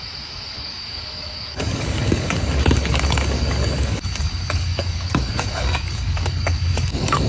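A steady high insect drone at first. After about two seconds a portable gas stove burner starts running with a low steady rush, with a few sharp metal clinks of cookware being handled. Near the end a brighter hiss rises as food starts sizzling in a grill pan.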